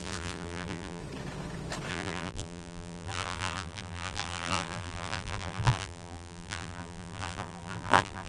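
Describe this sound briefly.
Irregular scratching, scraping and light clicks of a thin steel pushrod wire being handled against foam board and fitted to a small plastic servo horn.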